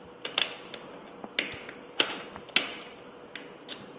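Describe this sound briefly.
Irregular sharp clicks and taps, well over a dozen, from handling a folding e-bike battery pack, with a key worked in the pack's lock.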